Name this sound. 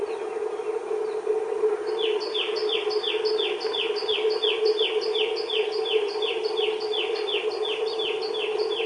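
bird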